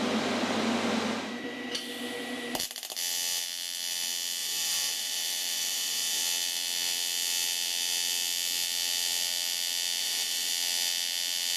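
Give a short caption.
AC TIG welding arc buzzing steadily as a cast iron grate is brazed with silicon bronze rod.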